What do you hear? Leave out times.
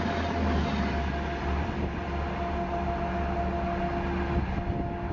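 WDM2A diesel-electric locomotive with an ALCO 16-cylinder engine, sounding its horn in several blasts on two notes as it approaches at speed.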